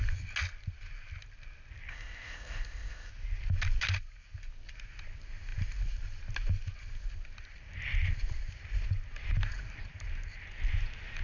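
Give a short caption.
Skis sliding through deep powder snow: a continuous swishing hiss, with wind rumbling on the microphone.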